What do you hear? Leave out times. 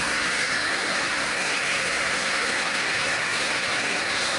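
Gas welding torch flame hissing steadily while it heats and welds two 20A steel pipes laid side by side.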